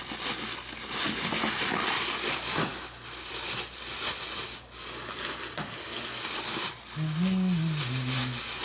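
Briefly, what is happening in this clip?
Thin plastic bag crinkling and rustling as it is handled and opened.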